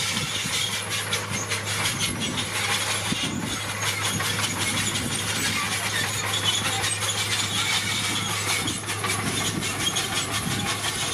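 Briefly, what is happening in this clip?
Komatsu D41PX crawler bulldozer running steadily, its diesel engine holding one note under a dense, continuous metallic clatter from its steel tracks.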